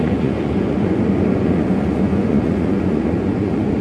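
Automatic car wash machinery running, heard from inside the car's cabin: a steady low rumble with a constant hum.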